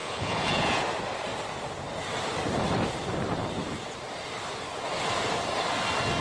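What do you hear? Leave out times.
Indian express trains running through a station at speed, the coaches rushing past with a rhythmic clatter of wheels over rail joints.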